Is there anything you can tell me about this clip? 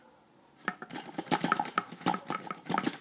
objects shaking on wooden table